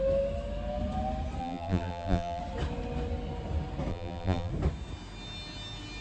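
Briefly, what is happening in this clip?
Class 466 Networker electric multiple unit heard from inside the carriage, accelerating: its traction motors give a whine that rises steadily in pitch, over a rumble from the wheels. Several sharp clacks come as the wheels cross rail joints.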